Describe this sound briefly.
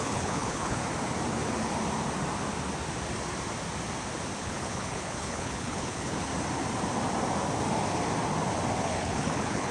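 River water pouring over the full width of a low dam's spillway and churning below it: a steady, loud rushing with no breaks.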